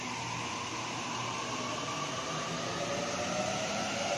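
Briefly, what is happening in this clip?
Sydney Trains Waratah electric double-deck train pulling away.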